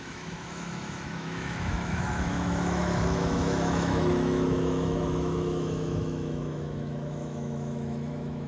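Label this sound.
4WD engine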